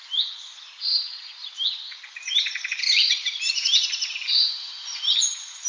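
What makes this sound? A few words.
birds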